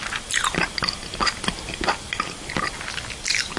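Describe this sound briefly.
Close-miked ASMR eating sounds: biting and chewing, with many sharp crunchy clicks and wet mouth noises.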